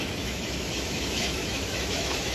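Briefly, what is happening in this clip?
Pakistan Railways passenger coaches rolling past close by: a steady rumble of steel wheels on the rails, with occasional clicks as the wheels cross the rail joints.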